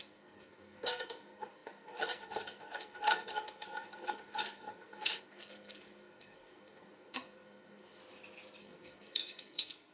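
Steel bolts on a pool pump housing being spun out by hand: a run of light metallic clicks and rattles, then a single sharp metal clink about seven and a half seconds in and loose bolts jingling together near the end.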